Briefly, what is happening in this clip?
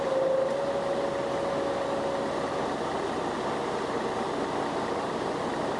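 Scania L113CRL bus's diesel engine and ZF automatic gearbox heard from inside the saloon while the bus is under way: a steady drive with a thin gearbox whine that comes and goes.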